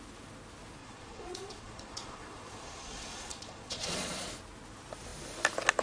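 Siamese cats meeting: a brief rushing noise about three and a half seconds in as the older cat dashes toward the kitten, then a quick cluster of sharp taps and clicks about five and a half seconds in, the loudest sounds.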